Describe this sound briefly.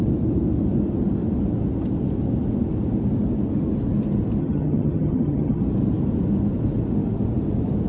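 Steady low rumble of cabin noise inside a Boeing 787 airliner, with a few faint clicks.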